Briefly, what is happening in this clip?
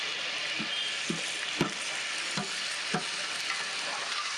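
A long metal ladle stirring spiced water in a large aluminium cooking pot over a steady hiss.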